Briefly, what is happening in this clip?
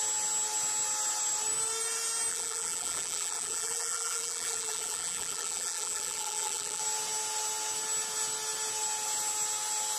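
Small high-speed rotary tool (mini drill) running with a steady high whine, dipping slightly in pitch now and then as it grinds down the wafers of a blank car door lock cylinder to match the key.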